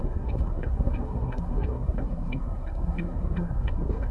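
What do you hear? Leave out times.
Semi-truck diesel engine running steadily, heard from inside the cab while the truck backs into a parking space.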